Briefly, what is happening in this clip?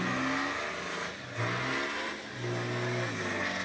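Heavy truck and tractor engines revving up and down, with several abrupt cuts between shots.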